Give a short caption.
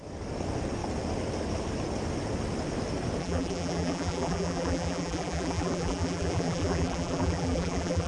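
Mountain creek rushing over rocks.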